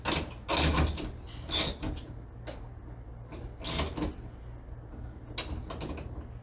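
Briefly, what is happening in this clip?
Hand tools and metal hardware being handled as battery cable lugs are bolted up with a 9/16 deep-well socket: a series of irregular knocks and clanks.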